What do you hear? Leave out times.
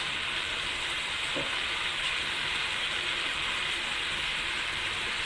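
Chicken pieces sizzling in a frying pan on a gas stove as they are stirred and turned with a wooden spatula.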